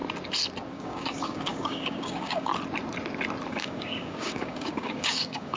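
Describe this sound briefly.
Crispy sauced fried chicken being bitten and chewed close to the microphone, with crunchy clicks and crackles throughout.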